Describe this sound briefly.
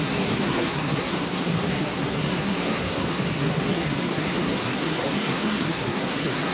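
Steady rush of wind buffeting the microphone over churning water, from the deck of a river car ferry under way.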